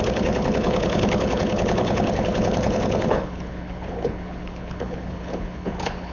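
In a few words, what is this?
sewing machine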